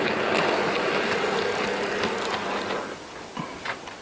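Small electric motor and wheels of an EFE Rail Class 143 Pacer model train buzzing steadily as it runs along the track, with a few faint clicks. The sound fades over the last second as the train moves away.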